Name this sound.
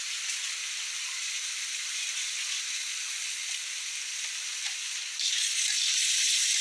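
frying food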